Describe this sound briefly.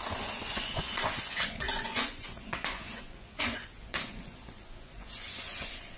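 Clear plastic sleeve crinkling and paper envelopes rustling as a stack of envelopes is slid out and handled.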